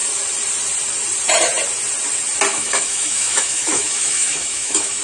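A steel spoon stirring carrots, capsicum, peas and onion sautéing in oil in a kadhai: a steady sizzle with about six scrapes and knocks of the spoon against the pan.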